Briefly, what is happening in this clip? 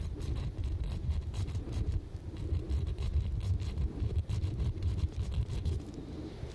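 A small hand-held hook sharpener scraping against the point of a fishing lure's treble hook, close to the microphone.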